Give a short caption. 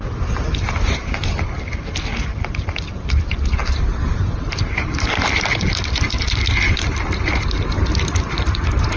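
Hedgehog drinking from a bowl.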